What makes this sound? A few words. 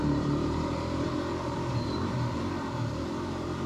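birds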